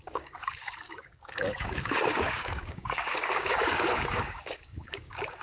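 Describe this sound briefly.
A hooked catfish thrashing and splashing at the water's surface as it is reeled in to the shoreline rocks, in surges of splashing.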